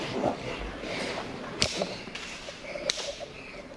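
Wooden pencils striking each other in a schoolroom pencil fight: two sharp clicks, a little over a second apart, under faint voices.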